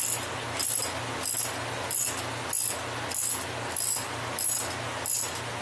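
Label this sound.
ratchet wrench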